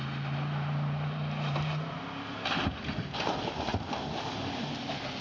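A pickup truck's engine runs with a steady tone. About two and a half seconds in it gives way to rough rushing noise with several knocks as the truck splashes hard through mud.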